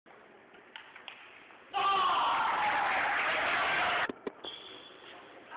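Spectators in a large hall shouting and cheering loudly for about two seconds, stopping abruptly. Before and after the cheer come a few sharp clicks of a table tennis ball over a quieter crowd hubbub.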